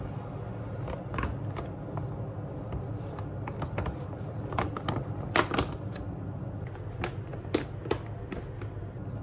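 A stiff packaging pouch crinkling and rustling as it is handled, in irregular crackles and clicks that are loudest around the middle, over a faint steady low hum.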